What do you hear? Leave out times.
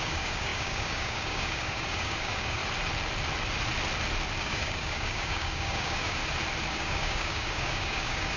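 Steady engine and wet-road tyre noise heard inside a vehicle driving through a heavy rainstorm: a low rumble under an even hiss, unchanging throughout.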